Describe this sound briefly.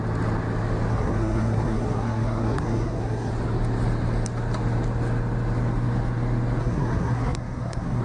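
Car engine drone and road noise heard from inside the cabin while driving, steady and even.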